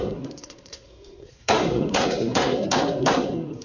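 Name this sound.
pistol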